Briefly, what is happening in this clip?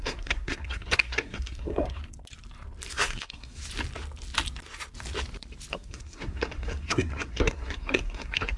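Close-miked chewing of a mouthful of burger, with dense, irregular crunching throughout.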